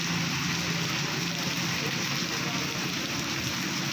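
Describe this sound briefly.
Heavy rain pouring onto a paved street and standing water, a steady hiss, with a low engine hum from passing traffic underneath.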